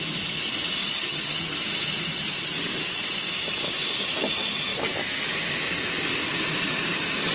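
Steady hiss of water spraying from a hose onto an overheated air-conditioning compressor. The water cools the compressor so that its internal thermal overload will reset.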